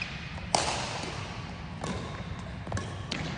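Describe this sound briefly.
Badminton rally on an indoor court.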